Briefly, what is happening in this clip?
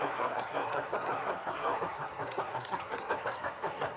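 East Broad Top No. 16, a narrow-gauge 2-8-2 steam locomotive, chuffing in a fast, even exhaust beat as it hauls passenger coaches, with wheels clicking over the rail joints.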